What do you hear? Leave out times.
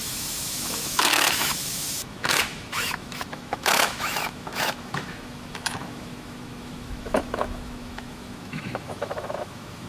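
A cordless power driver runs briefly to back out T30 Torx screws from a car radiator fan shroud.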